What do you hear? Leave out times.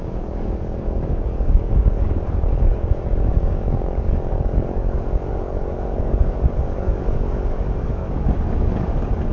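Suzuki V-Strom's V-twin engine running steadily at cruising speed, mixed with loud wind rush on the microphone.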